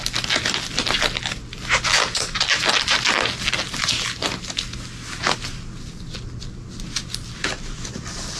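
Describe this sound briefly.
Blue disposable exam gloves being pulled on.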